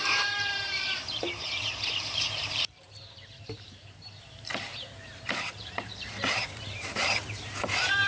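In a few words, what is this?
livestock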